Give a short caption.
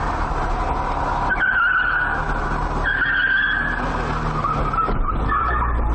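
Steady road and engine noise of cars driving on a city street.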